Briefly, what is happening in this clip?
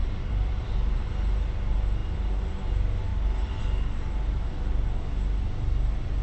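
Airbus AS365 Dauphin twin-turbine helicopter running on the ground with its rotors turning, before lifting off. It gives a faint steady turbine whine over a low, uneven rotor rumble.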